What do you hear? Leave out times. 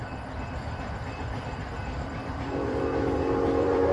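Steam locomotive whistle, from Grand Trunk 0-6-0 No. 7470, sounding as a chord.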